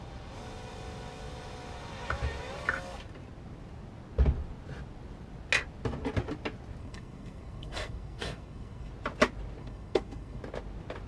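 Cordless drill with a 4 mm bit running for about two and a half seconds to drill a screw hole in plastic armour, its pitch dipping near the end. Then a run of sharp clicks and knocks as the plastic parts are handled and set down.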